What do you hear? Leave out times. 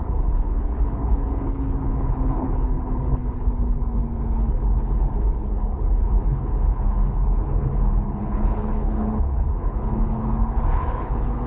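BMW M140i's tuned turbocharged straight-six with an aftermarket valved exhaust, heard from inside the cabin under hard driving on track. The engine note climbs in pitch and drops back again and again as it runs up through the revs and changes gear.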